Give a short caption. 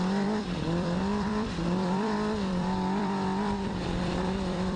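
Off-road buggy's 600 cc Suzuki four-cylinder motorcycle engine driving hard over rough ground, its revs rising and falling again and again. Wind and rumble from the rough ground sit underneath.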